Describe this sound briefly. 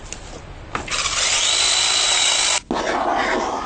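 Kebtek battery-powered handheld mini chainsaw cutting a thin firewood branch.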